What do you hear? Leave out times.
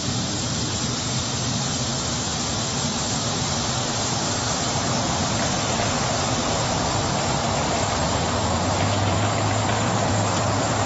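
Steady high-pitched trilling of insects, unbroken, over faint outdoor background noise.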